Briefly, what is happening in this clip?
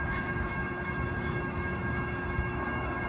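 Steady mechanical hum: a low rumble under several constant whining tones that do not change.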